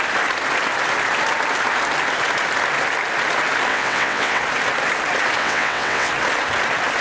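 Lecture-hall audience applauding steadily, a dense, even clapping.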